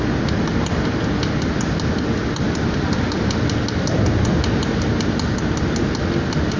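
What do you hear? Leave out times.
Pulsed jewelry laser welding machine welding thin brass. Rapid sharp clicks come from the laser pulses, over the machine's steady hum and fan rush.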